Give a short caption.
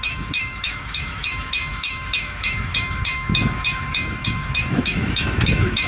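Diesel switcher locomotive dressed as Mavis approaching slowly, its engine growing louder.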